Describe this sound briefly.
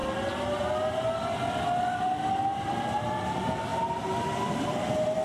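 JR Kyushu 813 series electric train pulling past.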